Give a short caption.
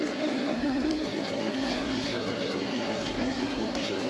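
Kawasaki dirt bike engine running while being ridden, its note rising and falling with the throttle.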